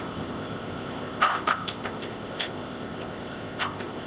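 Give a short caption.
Steady engine and machinery noise aboard a fishing trawler, with a scatter of short clicks and knocks over it.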